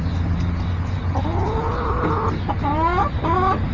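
Chicken calling: one drawn-out, arching call about a second in, followed by four short rising notes in quick succession.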